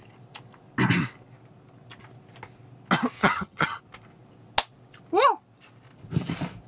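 A person eating spicy ramen and coughing: several short coughs and breathy, sputtering bursts. A sharp click comes about four and a half seconds in, and a brief voiced sound right after it.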